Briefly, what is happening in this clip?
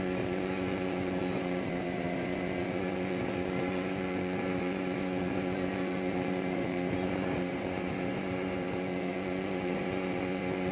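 A fully loaded speedboat's engine runs at a steady pitch at speed, with wind and water rushing past.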